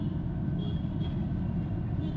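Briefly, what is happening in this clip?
Bajjis deep-frying in a large kadai of hot oil at a street stall.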